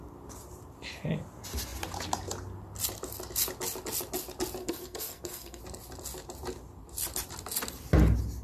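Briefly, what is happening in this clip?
Hands working sawdust onto a glue-coated foam block over newspaper.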